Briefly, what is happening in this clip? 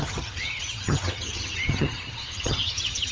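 Many small birds chirping and twittering at once, quick high overlapping calls, faint. A few soft knocks sound among them.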